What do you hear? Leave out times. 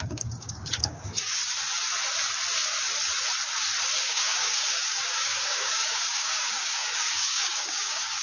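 Garden-hose pistol spray nozzle jetting water onto a motorcycle's spoked wheel, a steady hiss.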